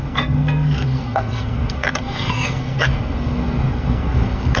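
Metal spoon stirring couscous in a stone bowl, scraping and clicking against its side several times. A knife scrapes diced squash into the bowl, over a steady low hum.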